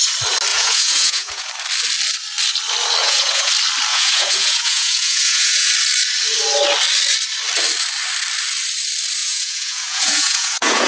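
Road noise from riding through traffic: a rough, high hiss that rises and falls, with no engine rumble heard.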